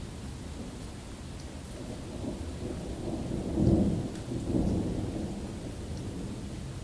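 Thunder rumbling over steady rain. The rumble swells to its loudest about three and a half seconds in, swells again a second later, then dies back to a low rumble.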